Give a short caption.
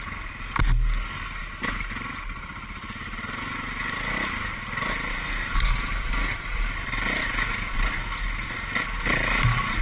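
Dirt bike engine running on a trail ride, the throttle rising and falling over the terrain.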